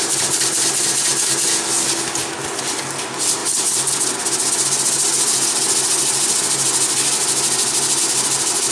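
Pot of coconut milk and taro boiling on the stove: a steady hiss with fine crackling of bursting bubbles, and a brief louder bump about three seconds in.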